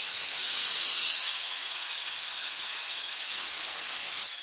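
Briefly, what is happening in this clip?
Hikoki angle grinder cutting into a concrete paving slab: a loud, steady grinding hiss of the disc through stone.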